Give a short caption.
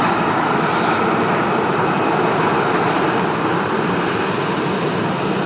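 Boeing 737-800's CFM56-7B turbofan engines running at low taxi thrust as the jet taxis close by.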